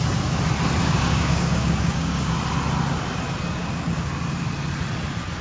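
A steady, low engine hum under a hiss, easing off slightly toward the end.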